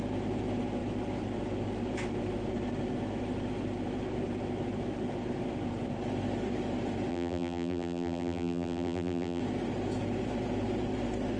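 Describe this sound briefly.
Steady hum and rushing of a glass lampworking bench torch burning and the studio's ventilation running, with a few faint clicks from the glass work.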